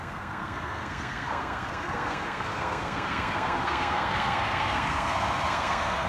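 A vehicle passing: a steady rushing noise that builds over about three seconds and then holds.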